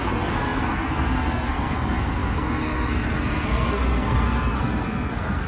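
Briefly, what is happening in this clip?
Road traffic: cars driving past.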